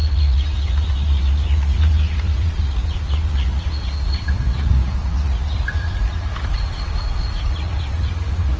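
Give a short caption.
A small bird singing faintly and repeatedly.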